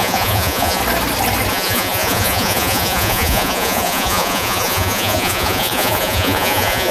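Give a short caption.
Aquarium water bubbling and trickling steadily from the tank's air bubbler and filter, over a low steady hum.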